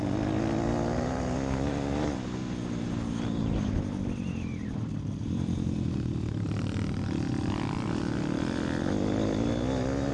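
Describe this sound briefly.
Small single-cylinder pit bike engine running hard close to the microphone, its pitch rising and falling again and again as the rider opens the throttle and eases off through the corners.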